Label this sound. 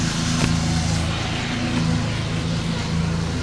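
ride-on mower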